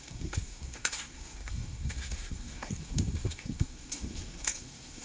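A spoon stirring chunks of cow's foot in a clay pot, with irregular knocks and scrapes against the pot.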